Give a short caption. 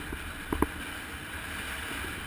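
Steady rushing wind on the microphone over road rumble from a fast downhill ride, with a few short knocks from bumps in the road.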